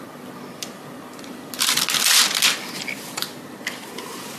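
Brief rustling and crinkling of the plastic cover film on a diamond painting canvas about two seconds in, as hands move on and off it, with a few faint clicks; otherwise near quiet.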